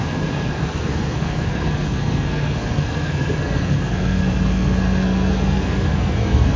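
Inside a moving bus: the engine and road noise make a steady low drone with a faint high whine above it. A low engine tone swells and holds for a couple of seconds about four seconds in.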